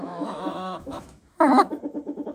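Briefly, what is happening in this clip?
A flock of hens clucking and squawking, with many short calls throughout.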